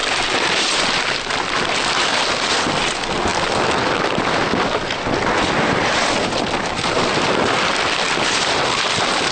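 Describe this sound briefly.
Palm fronds rustling and crackling as they are handled and pressed onto a bamboo roof frame as thatch: a dense, continuous rustle full of small crisp snaps.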